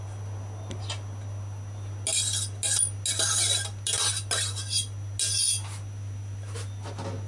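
A metal spoon scraping and knocking against the inside of a stainless steel saucepan as boiled mixed vegetables are scraped out into a bowl: about six sharp clattering strokes over three or four seconds, starting a little before the middle.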